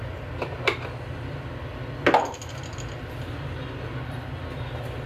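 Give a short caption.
Deep iron frying pan of oil heating on a gas burner.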